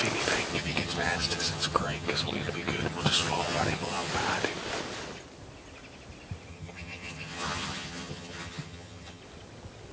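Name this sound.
whispering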